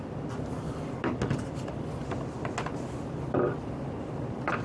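A few sharp clicks and knocks over a steady room hum, the loudest about three and a half seconds in.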